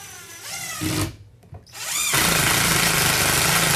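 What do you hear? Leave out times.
Cordless drill driving a long screw through a wooden rail into a post.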